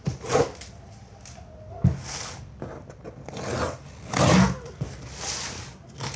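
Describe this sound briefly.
Packing tape being pulled and torn off a cardboard box by hand, with the cardboard flaps scraped and handled, in irregular ripping and rustling bursts.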